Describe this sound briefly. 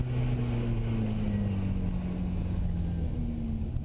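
A Renault Clio 182's 2.0-litre four-cylinder engine heard from inside the cabin as the car is driven, its pitch rising and falling.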